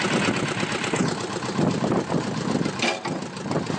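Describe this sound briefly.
Diesel engine of a Thwaites Tusker digger/dumper running, its exhaust beating in rapid, even pulses.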